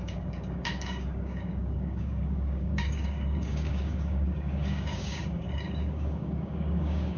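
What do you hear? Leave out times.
Scattered light clicks and scrapes of a drinking straw batted about on a ceramic tile floor by a playing kitten, over a steady low hum.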